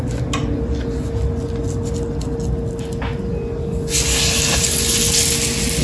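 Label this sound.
frying fish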